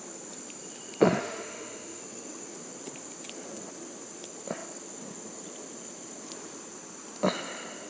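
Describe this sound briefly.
River ambience: moving water and a steady high insect drone.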